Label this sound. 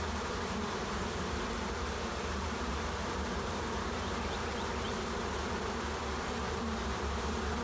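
honeybees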